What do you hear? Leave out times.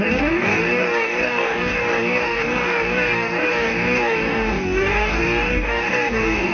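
Chevrolet Corvette Z06's V8 engine under hard driving.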